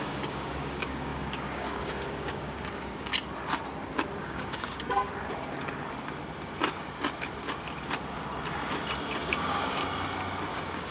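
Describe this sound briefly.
Close-miked chewing of a big mouthful of sub sandwich, with scattered wet mouth smacks and clicks, over a steady low hum inside a car cabin.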